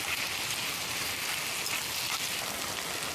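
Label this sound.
rain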